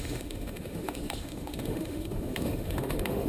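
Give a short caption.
Scattered clicks and knocks of a mountain bike and its boom-mounted camera rig being handled.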